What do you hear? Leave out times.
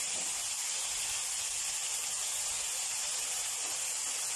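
Stir-fry of minced pork, amaranth greens and holy basil sizzling in a wok with a steady hiss, cooked without oil, with a few faint taps as it is stirred.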